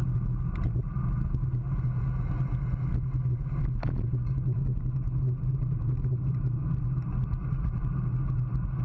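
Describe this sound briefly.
Steady rush of wind and road rumble picked up by a GoPro mounted on a road bike's handlebars, riding at about 25 mph. A constant low drone runs under the noise, with a few faint clicks.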